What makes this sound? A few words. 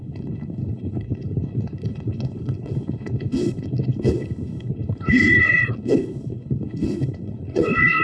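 cat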